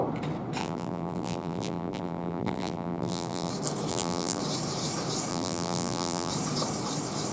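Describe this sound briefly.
A pump oil can clicking as it squirts oil onto wet sandpaper, and a knock.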